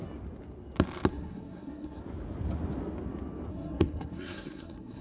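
Aerial fireworks bursting: a sharp bang near the start, two close together about a second in, and another about four seconds in, over a steady low rumble.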